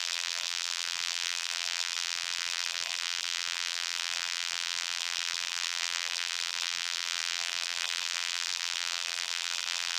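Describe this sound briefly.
Park fountain's central jet spraying and falling back into its basin: a steady, even splashing hiss of water.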